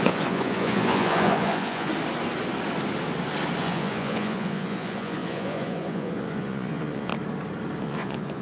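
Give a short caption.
A four-wheel-drive vehicle's engine running steadily as it drives through a creek crossing.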